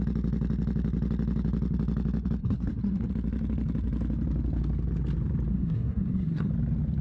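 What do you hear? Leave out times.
Can-Am Outlander 1000 XMR ATV's V-twin engine running loud and steady.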